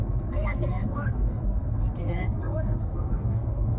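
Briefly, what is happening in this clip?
Steady low rumble of road and engine noise inside a moving vehicle's cabin, with short bits of talk over it.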